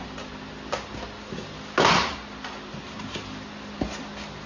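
Hands fitting yellow plastic edge profiles onto poly beehive box panels and setting the pieces down on an aluminium work platform: a few light knocks and one louder clack about one and a half seconds in.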